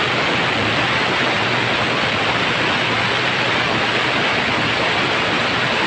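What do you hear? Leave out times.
Stihl chainsaw ripping lengthwise along the grain of a squared timber beam, its engine held at full throttle under load.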